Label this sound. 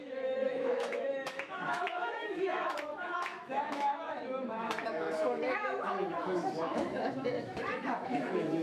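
singing and clapping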